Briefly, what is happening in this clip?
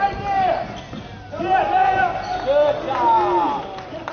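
Basketball sneakers squeaking on a hardwood gym floor: many short squeaks in quick succession.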